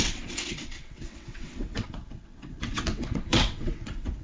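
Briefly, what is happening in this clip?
Plastic bags of Lego pieces crinkling and Lego bricks clicking and clattering as they are handled.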